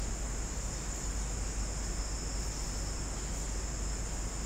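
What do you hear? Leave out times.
Steady background noise of an open microphone with no one speaking: a low hum, a hiss and a faint high-pitched whine that holds level throughout.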